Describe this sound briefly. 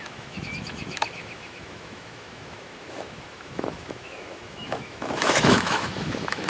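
Outdoor wind under a thunderstorm: a quiet steady rush with a few soft clicks.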